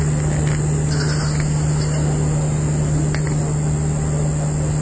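Night insects, crickets, trilling in one continuous high-pitched drone over a steady low hum.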